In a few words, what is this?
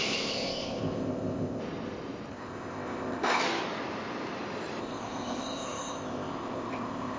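train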